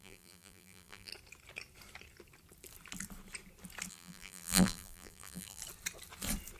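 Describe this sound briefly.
Close-miked chewing of a mouthful of sticky spicy rice with melted cheese and browned, crunchy bits scraped from the bottom of the pan. Irregular soft mouth clicks and crunches, with a few sharper, louder ones standing out.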